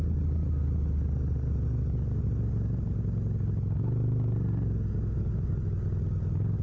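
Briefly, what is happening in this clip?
Yamaha MT-07's 689 cc parallel-twin engine running at low, changing revs while riding in slow traffic.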